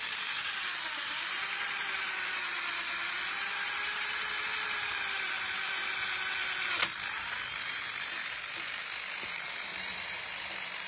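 Power drill boring into a Renault van's cast-iron brake disc with a TTP HARD drill bit and metal-cutting paste: a steady motor whine that wavers in pitch as the bit cuts, with one sharp click about six and a half seconds in. The drilling dies away near the end.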